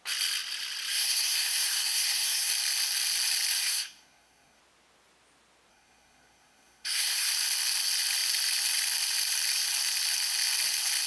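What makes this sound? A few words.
power drill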